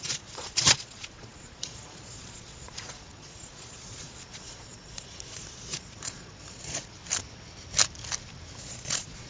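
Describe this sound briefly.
Mora knife blade shaving thin curls off a dry stick to carve a feather stick for kindling.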